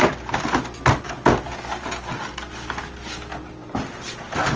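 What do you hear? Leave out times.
Corrugated cardboard display panels being handled and fitted together: irregular scraping and rubbing with sharp knocks as divider panels are slid into the slots of a tray and a tray is set onto the stack.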